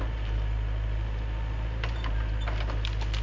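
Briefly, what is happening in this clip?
Forestry harvester's diesel engine running steadily under load.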